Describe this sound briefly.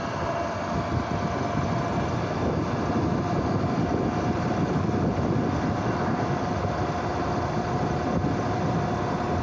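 Sur-Ron X electric dirt bike pulling away from a stop.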